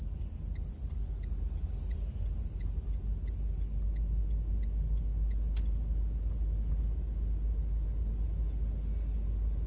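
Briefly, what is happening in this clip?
Steady low road and engine rumble inside a moving car's cabin, with tyre noise on a wet road.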